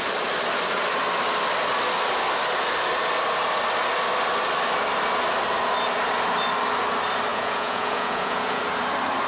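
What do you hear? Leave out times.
Kubota ER470 combine harvester running as it cuts flattened rice, its engine and threshing machinery growing louder as it comes closer.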